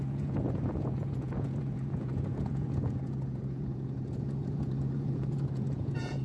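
Miniature railway diesel locomotive running steadily at speed with a constant low engine hum, while the carriage wheels rattle and click over the rail joints. A brief high-pitched sound cuts in near the end.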